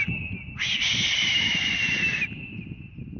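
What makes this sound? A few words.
whistle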